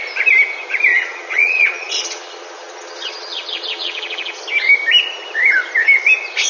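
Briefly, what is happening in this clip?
A songbird singing.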